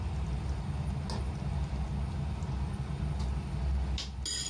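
Metal spoon clinking against a wok of tofu and fish in sauce: a sharp click about a second in and another near the end, the last followed by a brighter ringing clink. A steady low hum runs underneath.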